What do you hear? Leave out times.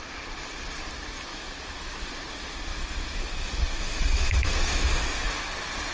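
River water rushing steadily, with low wind rumble on the microphone.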